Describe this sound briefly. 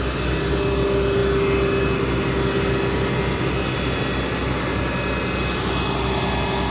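Diesel engine of a UD Quester CWE 280 concrete mixer truck running steadily close by.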